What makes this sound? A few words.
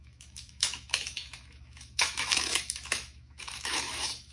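plastic wrapper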